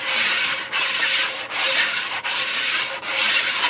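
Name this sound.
sander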